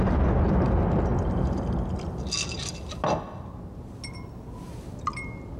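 Glass cocktail shaker and martini glass handled: a scatter of clinks, a sharp knock about three seconds in, then two small ringing glass pings. Early on, the tail of a deep boom from the score dies away beneath them.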